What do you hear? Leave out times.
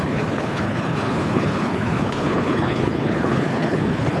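Roadside traffic noise.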